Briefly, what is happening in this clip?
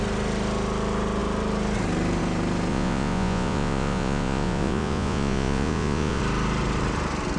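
Power buggy's small engine running steadily under the rider, its note shifting a few times as the buggy is driven.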